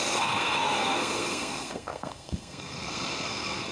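A woman's deep breathing close to the microphone: one long, loud breath, a few small clicks about two seconds in, then a second, softer breath.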